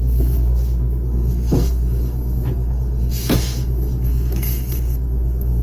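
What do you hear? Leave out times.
Steady low hum with scattered short knocks and clicks of objects being handled.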